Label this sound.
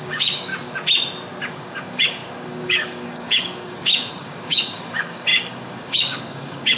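robin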